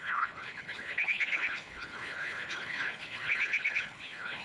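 Marsh frogs (laughing frogs) calling at a pond: two bursts of quick pulsed croaks, about a second in and again about three and a half seconds in, over a fainter chorus of more frogs.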